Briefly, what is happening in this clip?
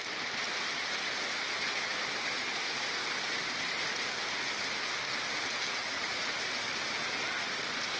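Hail and heavy rain pelting down on surfaces.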